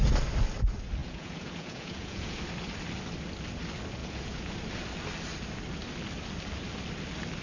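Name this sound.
rain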